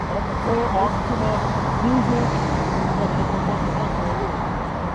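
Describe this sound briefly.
A steady low engine hum over road traffic noise.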